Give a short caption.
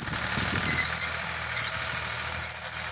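Ford 3600 tractor's engine running as it pulls a seed drill across the field, heard from a distance.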